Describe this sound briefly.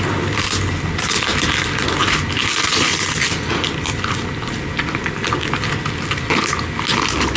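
A Pembroke Welsh corgi biting and chewing raw cabbage leaves: irregular crisp crunches that come in clusters, with some crinkling of the leaves.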